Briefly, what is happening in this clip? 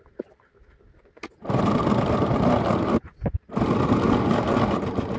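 Computerised embroidery machine stitching lettering into fleece: a steady, rapid run of needle strokes with the carriage whirring.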